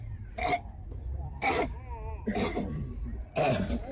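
A person coughing hard in five loud, harsh bursts about a second apart.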